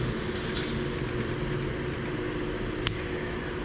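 Electric fan running steadily with a low motor hum; a single sharp click about three seconds in.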